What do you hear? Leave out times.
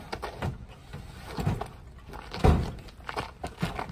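Thuds and knocks of backpacks and camping gear being handled at the back of a pickup truck.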